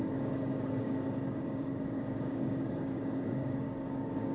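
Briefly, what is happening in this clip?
A 1974 John Deere 6600 combine running steadily while harvesting soybeans: a constant drone of engine and threshing machinery, heard from inside the cab.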